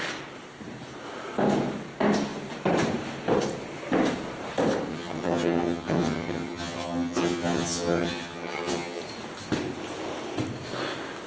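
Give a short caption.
Footsteps climbing concrete stairs.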